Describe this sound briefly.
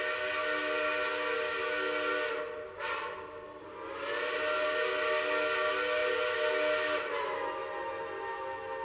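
Steam locomotive whistles blowing long, held chime blasts.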